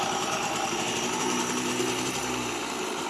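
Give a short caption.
Suzuki B100's single-cylinder two-stroke engine running at idle, with several brief blips of the throttle that raise and drop the revs.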